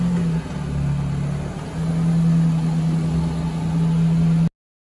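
A car engine idling with a steady low hum, cutting off abruptly near the end.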